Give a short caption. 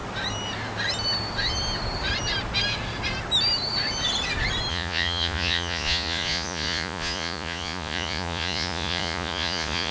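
A flock of birds chirping and calling continuously.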